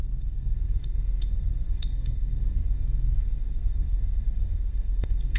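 Poly-resin tabletop fountain running: water drips and plinks into the basin in scattered single drops, over a steady low hum.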